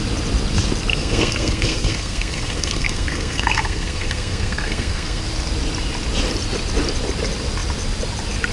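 Water trickling and dripping through a cloth bandana into a cup as it is strained, with small scattered ticks.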